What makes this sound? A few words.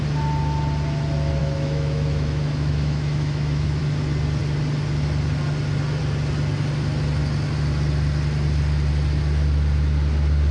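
diesel train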